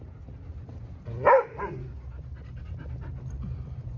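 A dog barks once, a short sharp bark about one and a half seconds in, with a smaller second yelp right after it.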